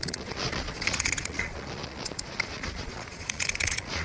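Small, irregular clicks and handling ticks from a round baitcasting reel marked DC 100HG as it is adjusted by hand, with a quick run of clicks near the start. The reel's brake setting is being tuned.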